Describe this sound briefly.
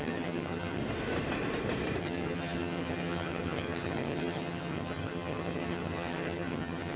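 Double-stack intermodal container well cars of a freight train rolling past: a steady rumble of steel wheels on the rails, with irregular clicks and clanks as the wheels cross rail joints.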